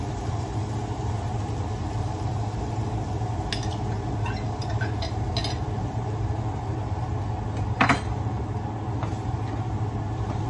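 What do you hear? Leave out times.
A metal spoon clinking and scraping against a glass jar and a nonstick frying pan as salsa is spooned over potatoes and stirred: scattered sharp clicks.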